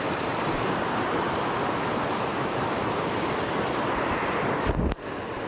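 Steady rushing of river rapids, white water pouring over rocks. About four and a half seconds in, a brief low thump on the microphone, and the rush dips for a moment.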